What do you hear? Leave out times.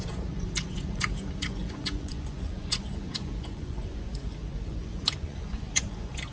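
Chewing of crispy deep-fried crocodile head, with many short sharp crunches scattered throughout.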